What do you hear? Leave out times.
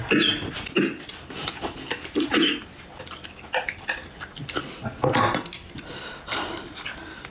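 Eating sounds: chopsticks clicking irregularly against a plate and bowl while boiled dumplings are chewed noisily.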